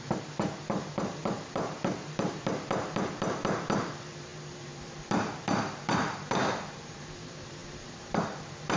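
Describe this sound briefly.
A small mallet tapping a linear plain bearing into its bore in an aluminium mold plate.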